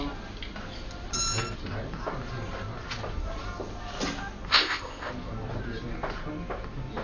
cologne, apostelnstrasse, bekleidungsgeschäft
soundmap: köln/ nrw
atmo in einem bekleidungsgeschäft, mittags
kundengespräche, kleiderbügel, hintergrundsmusik
project: social ambiences/ listen to the people - in & outdoor nearfield recordings
4 June, ~12:00